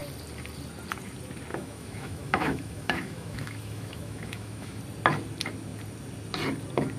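A ladle stirring cabbage and sausage pieces in a metal wok. It knocks and scrapes against the pan about a dozen times at irregular intervals, over a faint steady hiss from the simmering pot.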